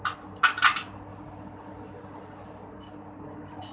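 Metal clinking and clicking from a steel folding-wheelchair frame being handled: a cluster of sharp clicks in the first second and another near the end, over a steady low hum.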